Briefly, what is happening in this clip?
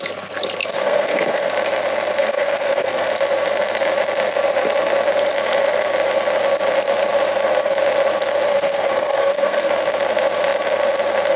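Kitchen faucet running steadily into a stainless steel sink while hands are washed under the stream.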